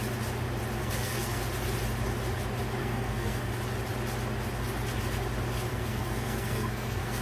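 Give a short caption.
Steady hum of a saltwater reef aquarium's running equipment: pumps droning on a low mains tone.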